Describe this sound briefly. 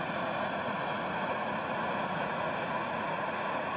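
Jet airliners running on an airport apron: a steady rush with held whining tones.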